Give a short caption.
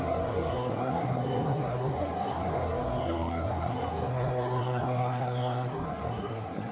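JR East GV-E400 diesel-electric railcar pulling out.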